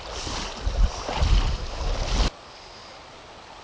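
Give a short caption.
Shallow river water rushing with heavy wind buffeting on the microphone.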